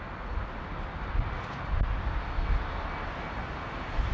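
Distant jet airliner's engines running with a steady roar on the runway, growing louder about two seconds in, with wind buffeting the microphone.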